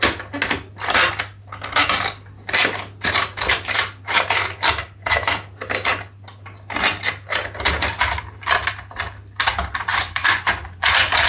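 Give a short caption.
Stainless steel bolts being worked out of a plastic water softener valve housing by hand: short metallic clicks and clinks of the bolts and a hand tool.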